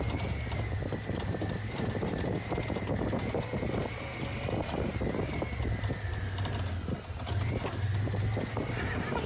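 Honda Pioneer 1000 UTV's parallel-twin engine running while under way, heard from inside the cab, with a steady whine that wavers slightly in pitch. Many knocks and rattles come from the machine as it drives over rough ground.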